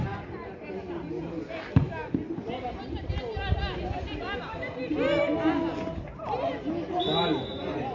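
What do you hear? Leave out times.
Untranscribed voices calling out and chattering across the pitch and sidelines during a football match.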